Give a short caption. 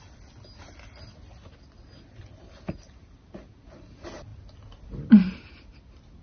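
A cat biting and pawing at a corrugated cardboard scratcher tube on carpet: faint, scattered crunches, scrapes and clicks of cardboard, with a few sharper clicks now and then.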